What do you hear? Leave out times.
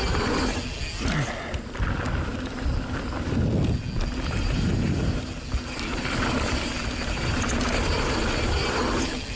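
Mountain bike ridden fast down a dirt and gravel trail: wind rushing and buffeting over the camera's microphone, with tyres crunching on the dirt and the bike rattling over bumps.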